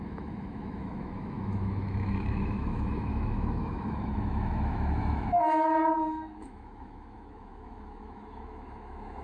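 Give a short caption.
Indian Railways OHE inspection car, a diesel self-propelled rail car, running slowly past with a steady engine rumble.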